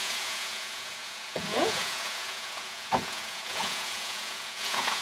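Soy-sauced rice sizzling as it is stir-fried in a very hot nonstick skillet, with a spatula scraping and knocking against the pan a few times.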